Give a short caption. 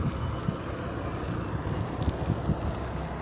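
Steady rushing noise of riding a bicycle along a paved road: wind and road noise, with no single loud event.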